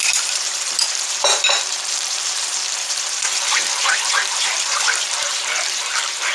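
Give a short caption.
Onion-and-mushroom brown gravy simmering in a nonstick pan while a spatula scrapes and clacks against the pan.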